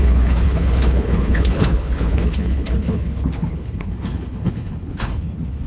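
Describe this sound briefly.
Caltrain passenger car running at speed: a loud, steady low rumble of wheels on rail with a few clicks and knocks.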